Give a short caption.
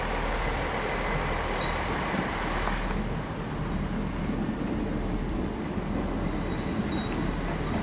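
Electric passenger train running along a station platform close by: a steady rumble of wheels on rail.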